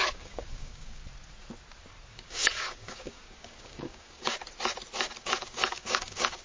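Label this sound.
food preparation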